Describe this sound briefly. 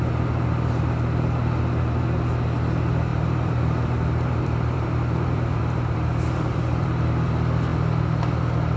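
A steady low mechanical hum, like a fan or appliance running.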